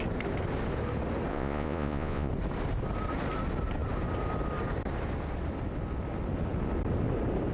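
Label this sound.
wind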